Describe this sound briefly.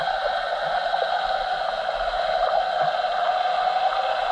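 Underwater lake ambience picked up by a submerged camera.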